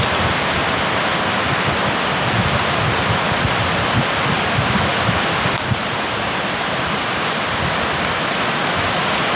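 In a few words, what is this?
birch bark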